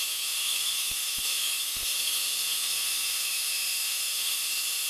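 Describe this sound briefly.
Homemade electric wood lathe switched on and running.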